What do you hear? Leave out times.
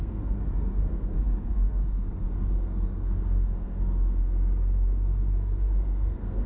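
Car driving, a steady low road and engine rumble heard from inside the cabin.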